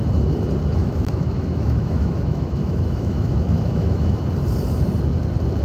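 Steady low rumble of road, tyre and engine noise heard from inside a car cruising at motorway speed.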